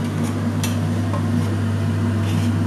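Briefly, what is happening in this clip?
A metal spoon scraping and tapping against a condensed milk tin and a pan: a run of light clicks and knocks.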